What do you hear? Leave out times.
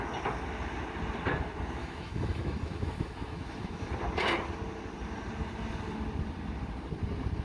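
Tracked excavator working, its diesel engine running with a steady low rumble.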